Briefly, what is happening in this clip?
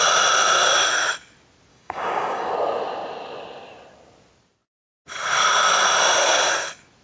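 Slow, deep human breathing, heard as breaths in pairs.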